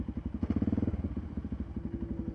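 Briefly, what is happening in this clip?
Polaris ATV engine running while riding a rough trail, its pitch rising and falling several times with the throttle. A few sharp knocks and clatters stand out.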